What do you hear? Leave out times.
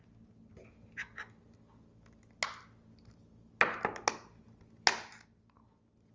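Scattered clicks and knocks of a smartphone and small parts being handled and set down on a wooden cutting board.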